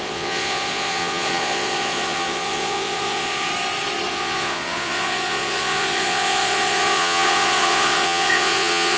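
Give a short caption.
Multirotor camera drone hovering.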